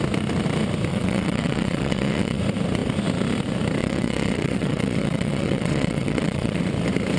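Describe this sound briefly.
Racing kart engine running hard, heard on board at speed, its pitch rising and falling as the driver comes on and off the throttle, with other karts' engines running close by in the pack.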